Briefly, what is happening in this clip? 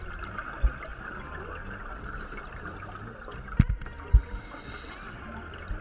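Underwater sound on a scuba dive: a steady rush of water noise with gurgling of divers' exhaled bubbles, broken by several sharp knocks.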